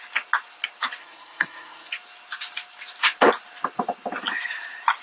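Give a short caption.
Torn magazine paper strips being handled, glued and pressed down.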